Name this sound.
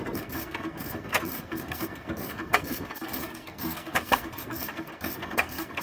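stationary engine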